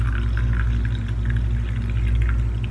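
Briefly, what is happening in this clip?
Hot liquid poured in a thin stream from a small metal pot into a drinking glass, trickling and splashing with small ticks as the decoction is strained. A steady low hum runs underneath.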